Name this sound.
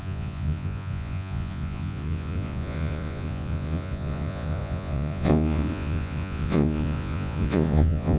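bulldozer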